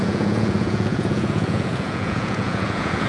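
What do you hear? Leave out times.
Road traffic passing close: heavy diesel buses and trucks with small motorcycles among them.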